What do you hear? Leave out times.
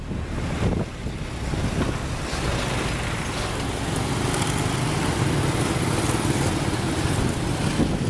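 Loud, steady rumble of a passing or running vehicle.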